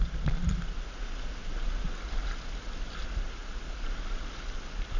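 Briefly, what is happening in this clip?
Paddling noise from an inflatable kayak on calm river water.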